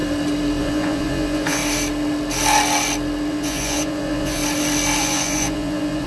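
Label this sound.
wood lathe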